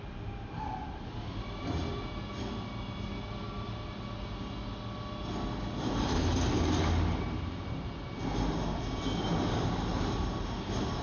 Kings Quarters Apartments, Bristol - Collecting bins from gentrifying flats
The day of bins collection has finally arrived in Kings Quarters Apartments. The walls shake every week of joy. Seagulls scream around as they can smell the future.
Stokes Croft, Bristol.
Recorded with Roland R26, pseudo SASS arrangement using foam with two omni Uši Pro.